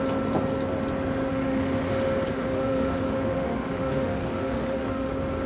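Steady drone of heavy machinery, with a few steady hum tones in it.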